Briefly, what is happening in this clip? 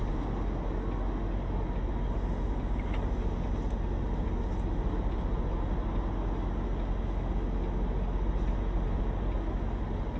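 Semi truck's diesel engine running at a steady low idle while the tractor-trailer backs slowly, heard from inside the cab.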